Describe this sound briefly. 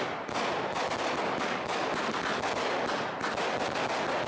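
Four fused Mad Ox Fruit Punch 200-gram, 12-shot aerial firework cakes firing in quick succession: sharp shots and bursting bangs overlap into a near-continuous barrage.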